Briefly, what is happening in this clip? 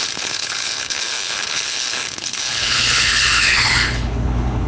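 Welding arc crackling and sizzling steadily as a weld is laid on the truck's leaf-spring mounting.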